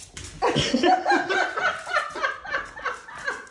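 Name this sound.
laughter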